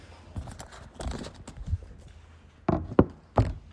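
A run of thumps and knocks, soft at first, then three sharp, loud knocks in the last second and a half.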